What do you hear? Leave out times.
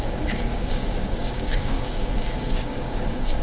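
Soft rustling and scraping of thick polyester cord drawn through stitches by a large plastic crochet hook as single crochet stitches are worked, with small irregular ticks.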